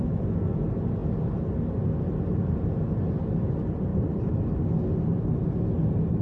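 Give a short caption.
Car cabin noise while driving: the steady low rumble of the engine and tyres on the road heard from inside the car, with a few light clicks scattered through it.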